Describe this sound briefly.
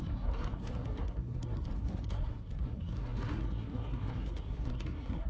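1912 Boon & Co. California combination electric tram running along its track, heard from inside the driver's cab: a steady low rumble of wheels on rail with constant light rattling and clicking.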